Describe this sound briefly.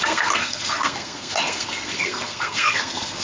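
A flock of Ross 308 broiler chickens clucking and calling in short, irregular notes, with scuffling as birds are handled.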